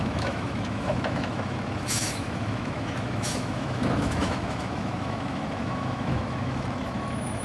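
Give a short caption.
Autocar garbage truck with a Heil Multitask side-loader body idling while its automated arm lifts and tips a wheeled cart into the hopper.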